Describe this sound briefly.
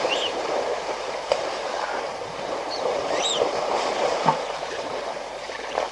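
Elephants wallowing in a muddy waterhole: a steady sloshing and splashing of water, with a few short bird chirps.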